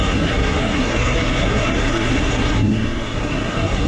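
Steady cockpit noise of an Embraer Phenom 300E taxiing, its two Pratt & Whitney Canada PW535E turbofans running at taxi power, heard from inside the cockpit.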